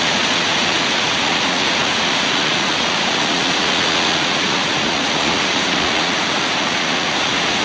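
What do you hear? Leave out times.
Steady rush of ocean surf, an even unbroken wash of sound.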